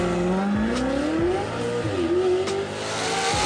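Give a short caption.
Ferrari F8 Tributo's twin-turbo V8 through a Novitec stainless exhaust, accelerating hard through several quick upshifts: the pitch climbs through each gear and drops at each shift.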